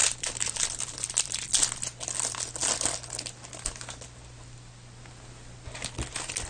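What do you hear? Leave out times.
Clear cellophane wrapper being torn open and crumpled by hand.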